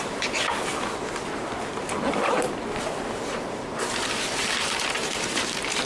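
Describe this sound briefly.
Paper rustling and crinkling.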